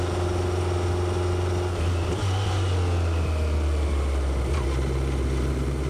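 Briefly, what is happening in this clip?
BMW K1100LT's inline-four engine running under way, its note stepping down and rising again several times as the revs change.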